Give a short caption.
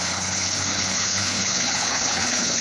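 A Nissan Patrol 4x4's engine running under load as it ploughs through deep mud and puddles, its tyres churning and splashing.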